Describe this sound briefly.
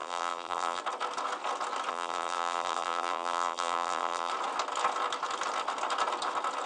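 Water running from a drainpipe outlet and splashing into a puddle: a steady, dense spatter of many small rapid splashes.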